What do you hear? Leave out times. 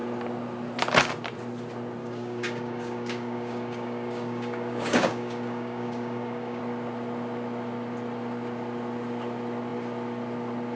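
A steady electrical hum from a running kitchen appliance, with a few knocks and clatters of things being handled in the kitchen.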